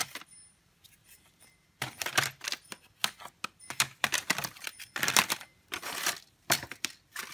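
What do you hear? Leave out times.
Hands working on an old smartphone: irregular clicks, taps and crinkling of small hard parts and packaging being handled.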